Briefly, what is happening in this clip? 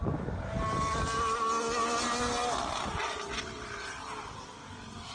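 Race car engine passing on the circuit.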